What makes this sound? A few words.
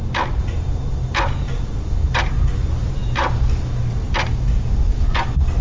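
countdown timer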